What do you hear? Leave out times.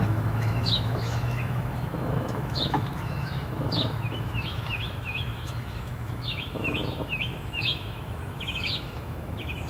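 Small birds chirping throughout in many short, quick notes that sweep downward, over a steady low hum.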